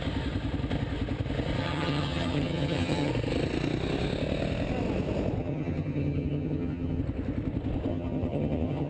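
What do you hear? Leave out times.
Dirt-bike engines idling and running at low revs, a steady low engine sound.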